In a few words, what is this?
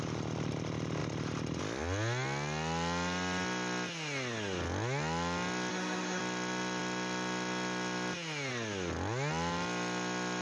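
brush cutter engine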